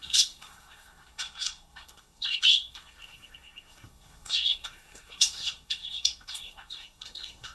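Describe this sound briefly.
Eastern gray squirrel scrabbling and burrowing in a terry towel in a cardboard box, drying itself off after a bath.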